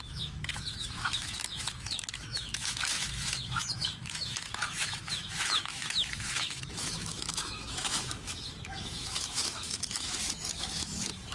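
Dry, papery bird's nest fern fronds crackling and rustling as hands handle and pull them away, a dense, irregular run of crisp crackles.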